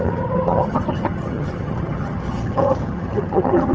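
Hens clucking and calling: one drawn-out call at the start, then short clucks scattered through, with a few quick falling notes near the end.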